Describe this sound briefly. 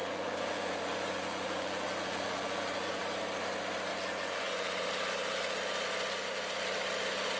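Minneapolis-Moline G-1350 tractor engine idling steadily at an even, unchanging speed.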